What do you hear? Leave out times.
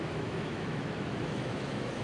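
Steady traffic noise from a busy road, an even rush of passing motorbikes and vehicles.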